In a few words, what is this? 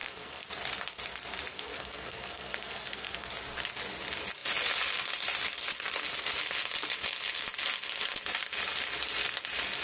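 sizzling food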